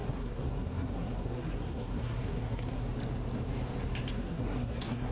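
Room tone: a steady low hum with an even hiss, broken by a few faint clicks.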